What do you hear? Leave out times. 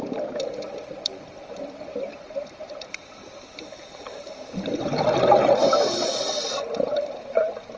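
A scuba diver's regulator heard underwater.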